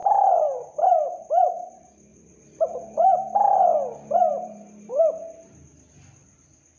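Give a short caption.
Spotted dove (tekukur) cooing. Each phrase is about five coos, the first rising and falling.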